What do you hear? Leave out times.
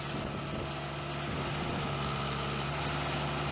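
The four-cylinder diesel engine of a John Deere 270 skid steer running steadily.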